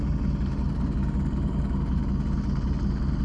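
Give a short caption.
Steady low rumble at an even level, engine-like.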